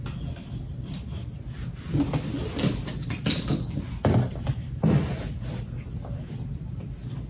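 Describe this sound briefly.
Small salon supplies being handled and set down on a table: light taps and brief rustles.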